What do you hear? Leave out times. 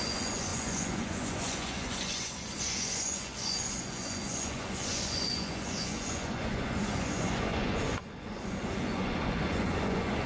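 A long rake of BCACBM covered auto-carrier freight wagons rolling past at speed. The wheels on the rails make a continuous loud rumble and clatter, with intermittent high-pitched wheel squeals over it.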